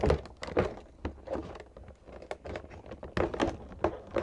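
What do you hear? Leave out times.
Plastic toy packaging being handled, cut with scissors and pulled apart: an irregular run of sharp crinkles, crackles and clicks with rustling between.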